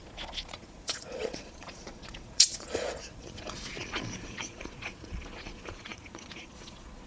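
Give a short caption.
A person eating instant noodles off a fork and chewing: wet mouth smacks and sharp clicks.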